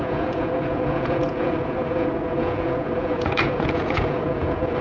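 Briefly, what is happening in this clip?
A steady mechanical hum.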